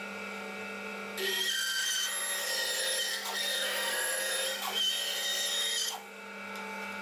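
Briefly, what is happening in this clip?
Bandsaw running.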